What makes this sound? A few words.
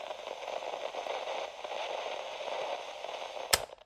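static noise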